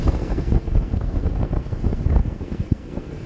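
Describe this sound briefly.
Motorcycle engines in city traffic.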